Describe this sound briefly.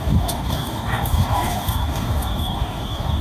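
Two dogs, a puppy and an older dog, playing on a lawn, with a few short high-pitched yips and scattered thumps over a low rumble of wind on the microphone.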